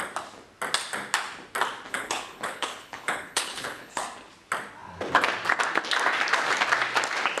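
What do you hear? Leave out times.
Table tennis rally.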